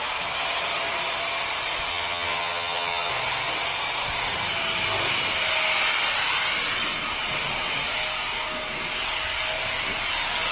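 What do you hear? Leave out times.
Handheld cordless vacuum cleaner running steadily, a motor whine over an airy hiss, the pitch dipping slightly now and then as the nozzle is drawn over a fabric sofa cushion.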